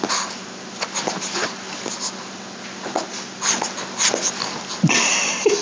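Boston terrier scuffling and mouthing at a hand in play: scattered rustles and sharp clicks, with a louder noisy burst about five seconds in followed by a brief low vocal grunt.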